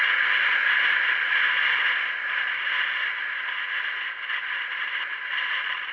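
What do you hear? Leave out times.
Steady hiss of wind and road noise with a light rattle, picked up by a camera mounted on a moving vehicle.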